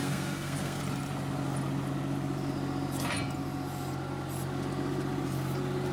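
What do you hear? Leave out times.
MultiOne articulated mini loader's engine running steadily as the machine drives.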